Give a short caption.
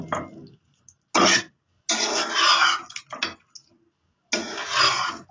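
Wooden spatula scraping through chicken curry in a nonstick pan and scooping it into a steel bowl: a series of about eight short scrapes and clatters with pauses between.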